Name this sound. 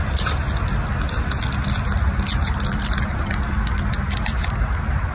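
foil wrapper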